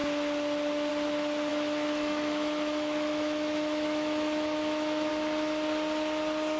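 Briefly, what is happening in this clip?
Bedini-Cole window motor running at speed off its battery: a steady, turbine-like whine over a hiss.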